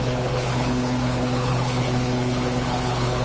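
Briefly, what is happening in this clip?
Toro Grandstand 52 stand-on zero-turn mower mowing grass, its engine running at a steady pitch with the blades engaged.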